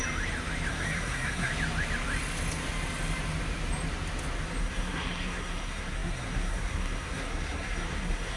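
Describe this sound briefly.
Steady low rumble of road traffic and a car engine, heard from inside a stationary car.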